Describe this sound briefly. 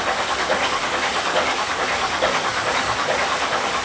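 Small steam tank locomotive working along the line, its exhaust chuffing in a steady rhythm.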